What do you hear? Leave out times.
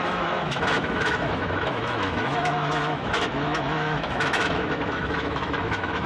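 Toyota Corolla WRC's turbocharged four-cylinder rally engine heard from inside the cabin, revving up and dropping back again and again as the car is driven hard through the stage.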